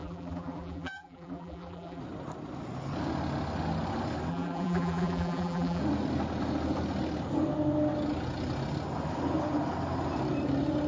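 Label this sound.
truck engine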